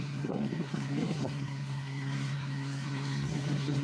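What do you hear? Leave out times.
Hawker Hurricane's Rolls-Royce Merlin V12 engine running at low power on the ground.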